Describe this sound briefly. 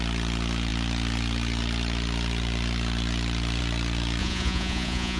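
Swaraj 855 FE tractor's three-cylinder diesel engine running loud and steady at constant speed. It is labouring under heavy load while dragging two disc harrows through ploughed soil.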